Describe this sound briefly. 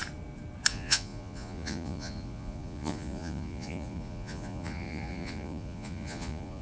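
Mitutoyo dial caliper being slid and closed onto the teeth of a small steel lathe gear.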